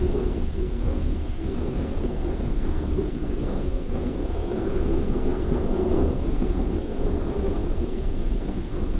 Hotel a televizní vysílač Ještěd, Liberec, Česko - Ještěd
The sound of wind coming from the ventilation in the hotel room and the Ještěd transmitter.